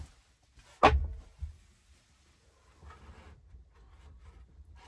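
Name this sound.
wooden planks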